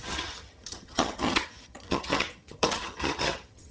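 Small scissors slicing through the packing tape on a cardboard box, then the cardboard flaps being pulled open, in a string of short rips and rustles.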